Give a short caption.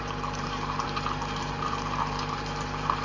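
Miele CM 7750 automatic coffee machine dispensing hot water through its spout into a glass of espresso to make an Americano: a faint, steady trickling pour over the machine's steady hum.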